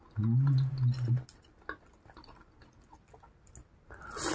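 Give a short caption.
Close-up chewing of chewy fried cilor, tapioca balls coated in fried egg, with wet mouth clicks throughout.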